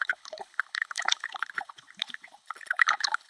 Lithuania, Vilnius, on a tiny ice
contact microphones placed on a tiny ice of the river's edge
30 January 2013